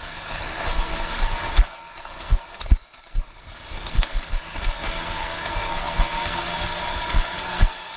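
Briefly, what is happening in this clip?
Polini-tuned Piaggio Ciao SC moped's small single-cylinder two-stroke engine running under throttle off-road, its pitch rising and falling with the throttle.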